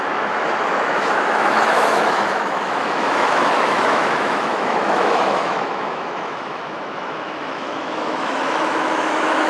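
Passing road traffic: a steady rushing noise that swells and fades about three times as vehicles go by.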